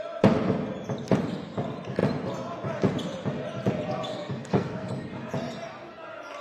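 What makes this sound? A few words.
basketball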